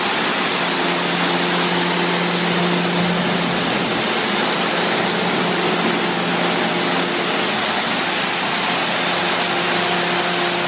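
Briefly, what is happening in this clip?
Ceccato Aquarama Stargate S7 rollover car wash in its high-pressure wash stage. After a quieter stretch of machine whirring with a brief rising whine.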